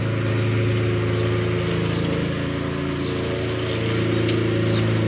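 A steady low droning hum made of several fixed tones, machine-like, with faint short high chirps repeating about once a second above it.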